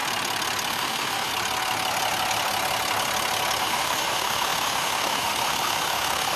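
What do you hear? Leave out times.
2001 International digger truck's diesel engine idling steadily.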